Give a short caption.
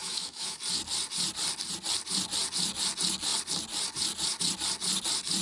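A stiff-bristled brush scrubbing the wet, grimy switch plate of a DECK Hassium mechanical keyboard between its blue switches, in quick back-and-forth strokes.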